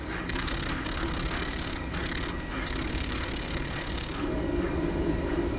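A fine-toothed flush-cut saw cutting a thin wooden stick off flush with a wooden figurine, heard as several short stretches of high, hissy sawing with brief gaps. It stops about three-quarters of the way through, leaving a faint low hum.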